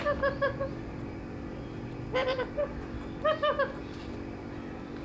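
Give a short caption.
Rose-ringed parakeet (Indian ringneck) giving three short bursts of quick chattering calls.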